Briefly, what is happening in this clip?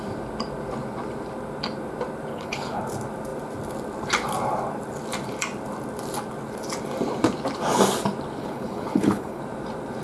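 Close-up wet chewing and mouth smacking of a man eating a katsudon of fried pork cutlet with egg over rice: a steady run of short smacks and clicks.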